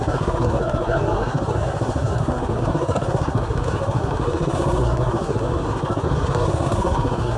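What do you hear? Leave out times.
Baja mini bike's small engine idling steadily with a fast, even putter.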